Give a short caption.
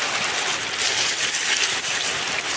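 Batter-coated stuffed spiny gourds (kakrol) deep-frying in hot oil in a kadai.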